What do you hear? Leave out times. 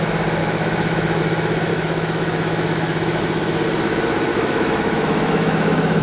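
CFR LE 5100 electric locomotive humming steadily at the platform.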